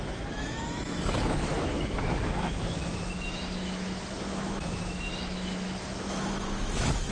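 Fighter jet engines in a film-trailer mix: a loud rumbling roar with several whines rising slowly in pitch, two sudden hits (about one and a half seconds in and near the end) and a steady low drone in the middle.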